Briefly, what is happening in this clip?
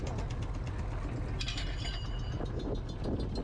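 Fishing boat's engine running steadily.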